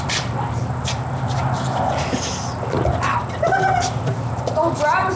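Voices calling out and laughing, with a few sharp knocks before the voices start.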